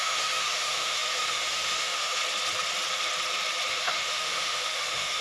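Chopped vegetables sizzling in hot oil in an aluminium pressure cooker, a steady hiss, with a single light click about four seconds in.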